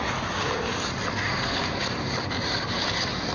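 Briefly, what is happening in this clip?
Steady hiss of handling and air noise on a handheld phone microphone, with a few faint ticks from a hand-cranked paper automaton's mechanism being turned.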